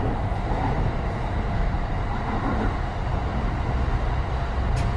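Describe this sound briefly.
Interior running noise of a JR East E235 series 1000 electric train, heard from a Green Car seat: a steady low rumble of wheels on rail.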